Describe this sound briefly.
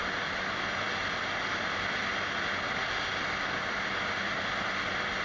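Suzuki GSX-R150's single-cylinder engine running flat out in sixth gear, holding close to top speed at about 155 km/h. Steady, unbroken engine drone mixed with a heavy rush of wind.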